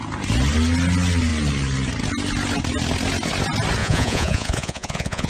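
Small engine of a homemade three-wheeled vehicle revving up and falling back in the first second or two, then running on with a fast, loud rattling clatter.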